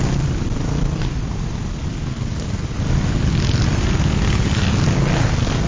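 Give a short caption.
Off-road dirt bike engine heard from the rider's helmet, revving and easing as it rides the rough track.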